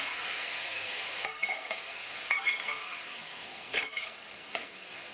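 A spoon stirring chopped raw mango through chilli masala and oil in a metal pan: a steady sizzle, with the spoon scraping and clinking against the pan every second or so.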